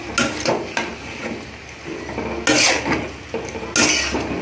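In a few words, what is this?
spatula in wok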